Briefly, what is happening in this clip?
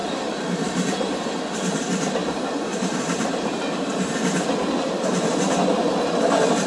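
Oil tank cars of a long freight train rolling past close by.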